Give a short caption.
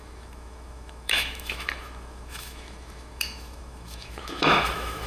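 Small sharp metallic clicks as a retaining ring is pressed into a manual-transmission synchronizer hub and shift-collar assembly.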